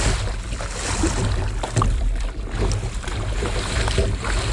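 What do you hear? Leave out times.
Double-bladed kayak paddle strokes splashing in choppy sea water, with heavy wind buffeting on the microphone and water slapping the plastic hull.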